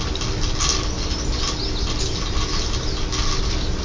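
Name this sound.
bird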